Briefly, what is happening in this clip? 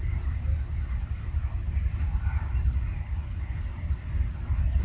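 Insect drone: a steady high-pitched buzz of crickets or cicadas.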